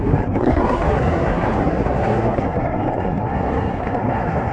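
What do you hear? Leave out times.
Strong wind buffeting the microphone of a camera on a moving mountain bike.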